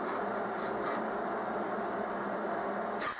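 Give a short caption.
Flux-core MIG welding arc crackling steadily as flux-core wire is laid into cast iron to tack a broken skillet handle.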